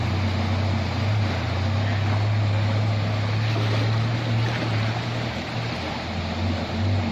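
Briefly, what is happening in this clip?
A 4x4 SUV wading through a river crossing, its engine running while water splashes and surges around its wheels. The sound fades gradually as the vehicle pulls away upstream.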